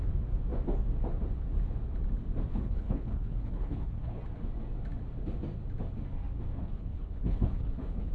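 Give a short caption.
Nankai 2200 series commuter train running along the track, heard from on board: a steady low rumble.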